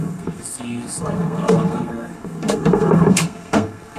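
A person talking indistinctly in short stretches, with a couple of sharp knocks, one about halfway through and one near the end.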